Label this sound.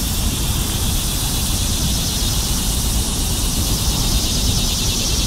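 insects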